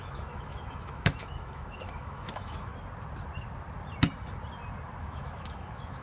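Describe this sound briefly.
Basketball bouncing on asphalt and striking a portable hoop's backboard and rim: sharp thuds at irregular intervals. Wind rumbles steadily on the microphone.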